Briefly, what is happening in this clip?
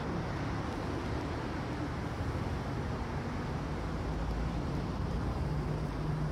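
Steady highway traffic noise from cars going by.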